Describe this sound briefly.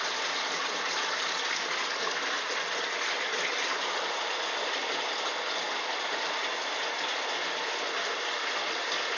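Submersible sewage grinder pump running steadily, a dense rapid mechanical rattle over rushing water.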